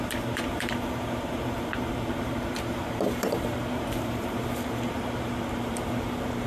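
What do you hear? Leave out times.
Small plastic engine part from a push mower being handled and fiddled with: scattered light clicks and taps, a double knock.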